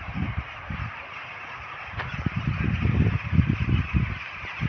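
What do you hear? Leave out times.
A huge flock of rooks calling all at once, a dense, unbroken chorus of caws.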